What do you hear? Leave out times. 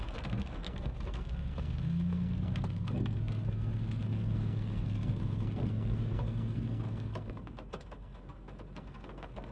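Rain falling on a Toyota truck's windshield and roof, heard inside the cab, over a low engine drone that shifts pitch a couple of times as the truck drives.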